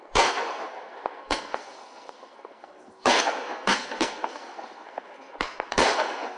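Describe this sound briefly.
Aerial fireworks bursting.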